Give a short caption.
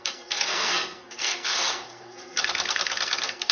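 Stromberg-Carlson XY step-by-step switches stepping under dial pulses.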